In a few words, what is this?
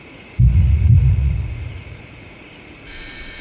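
thud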